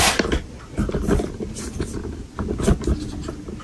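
Camera handling noise: a sharp knock just after the start, then scattered soft clicks, taps and rubbing as the camera is picked up and carried.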